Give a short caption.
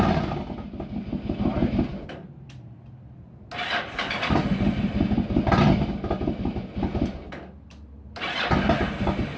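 Yamaha V-Star 1100's air-cooled V-twin starting on its electric starter after a starter-clutch replacement, with the starter now engaging and the engine firing.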